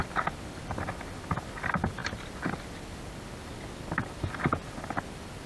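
Scattered short clicks and knocks of fishing gear being handled in kayaks, coming in three small clusters with quiet between.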